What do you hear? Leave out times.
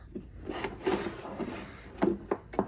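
Onefinity CNC controller's circuit board and end panel being slid out of the enclosure, scraping along its rails in short irregular strokes, with a few clicks and knocks.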